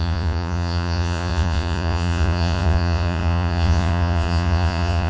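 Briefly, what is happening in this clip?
Small harbour cleaning boat's engine running with a low, steady rumble as the boat moves slowly across the water.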